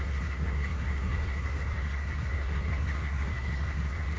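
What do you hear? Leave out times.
Turbocharged 6.2L diesel V8 of a modified 1982 Chevrolet K20 idling steadily, with a steady high whine over the engine's low drone.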